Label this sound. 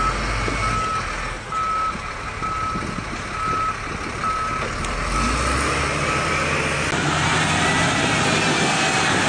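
wheel loader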